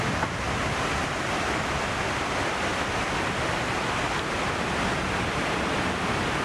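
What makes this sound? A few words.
waterfall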